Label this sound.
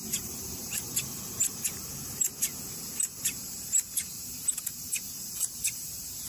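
lawn shears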